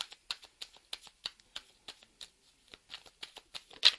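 A deck of oracle cards being shuffled by hand: a faint, irregular run of quick clicks of card on card.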